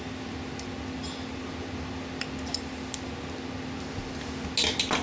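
Needle-nose pliers clicking on thin 22-gauge wire as it is bent into a small hook: a few light ticks, then a quick cluster of louder clicks near the end.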